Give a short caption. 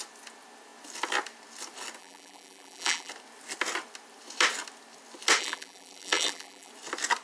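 Kitchen knife chopping roasted chicken breast into bite-sized pieces.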